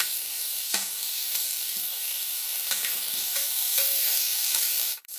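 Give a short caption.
Chopped tomatoes sizzling in hot ghee with fried onions in a clay pot.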